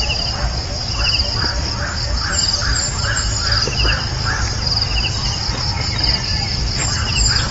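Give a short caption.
Rural outdoor ambience: insects drone steadily at a high pitch while birds call over and over in short, repeated chirps.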